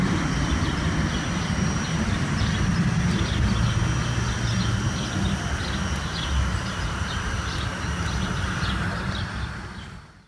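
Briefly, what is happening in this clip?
Large-scale USA Trains New York Central PA-1/PB-1 model diesel set, analog version with no sound module, running on garden-railway track: a faint, steady rhythmic clicking of wheels over the rails with a low rumble.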